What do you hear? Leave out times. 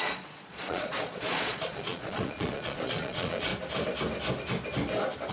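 Cherrywood hammer handle being shaped by hand with bladed tools and a file.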